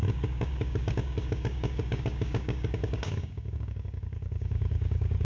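Polaris RZR Turbo's stage 6 big-turbo twin-cylinder engine, running on E85, running at idle through an MBRP exhaust. Starting about half a second in, a rapid train of sharp pops rides on the exhaust note for about three seconds; the sound then briefly drops before settling back into a steady idle.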